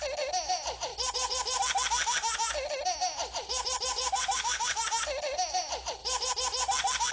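High-pitched giggling laughter, like a baby's, in quick repeated bursts, with the same run of giggles coming round again every few seconds like a looped laughter track.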